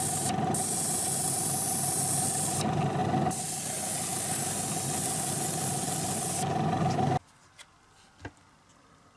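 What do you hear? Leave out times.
Paint spray gun hissing as it sprays model parts, the spray breaking off briefly several times, over a steady hum with a faint whine.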